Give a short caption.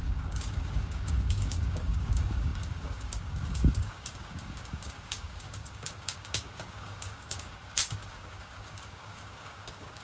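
Wood fire crackling.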